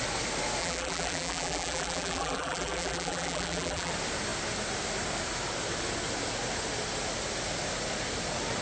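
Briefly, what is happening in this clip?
Steady rush of splashing fountain water mixed with an indistinct murmur of voices.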